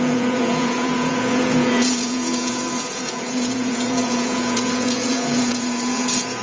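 Laser marking machine running while it engraves lettering into a black metal air rifle chamber: a steady mechanical hum with a constant low tone and a hiss that turns brighter about one and a half seconds in.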